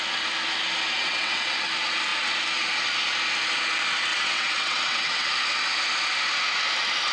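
HO scale sound-equipped model diesel locomotive, a Canadian Pacific GE ES44AC, its sound decoder playing diesel engine sound through its small onboard speaker as it runs. The sound is steady with a strong high hiss.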